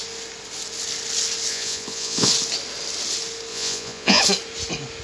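A plastic bag and a large bunch of saag greens rustling as they are carried in and set down, over a steady hum. A short cough-like sound comes about two-thirds of the way through.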